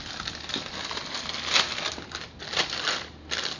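Plastic chip bag crinkling as it is handled and pulled open, with two sharper crackles about one and a half and two and a half seconds in.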